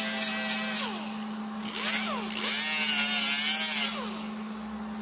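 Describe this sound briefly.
Right-angle die grinder with a Scotch-Brite disc, run in about seven short bursts. Its whine rises as it spins up and falls as it slows, with a hiss while it runs, as it buffs the edges of sheet-metal headlight bucket panels. A steady low hum runs underneath.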